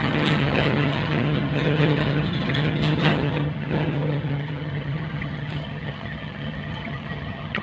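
Low, steady engine-like hum that gradually grows fainter, with a couple of faint ticks.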